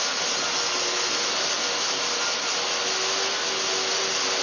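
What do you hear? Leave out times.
Table saw running and cutting strips of wooden picture-frame moulding: a steady, loud motor-and-blade noise whose pitch dips and recovers now and then as the blade takes the wood.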